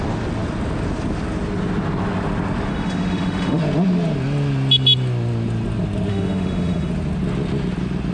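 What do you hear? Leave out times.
Motorcycle engine running on the road.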